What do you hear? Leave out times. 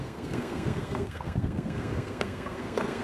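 Wind buffeting the microphone over water sloshing around a kayak on the move, with a few light knocks against the hull or gear.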